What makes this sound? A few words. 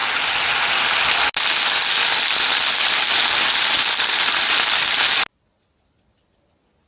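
frying pan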